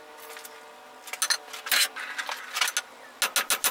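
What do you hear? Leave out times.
Hammer blows on hot iron over an anvil, with the anvil ringing.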